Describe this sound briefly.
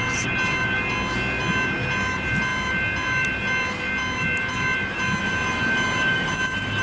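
Level crossing warning bells ring steadily while a Metro Trains Melbourne electric suburban train passes over the crossing.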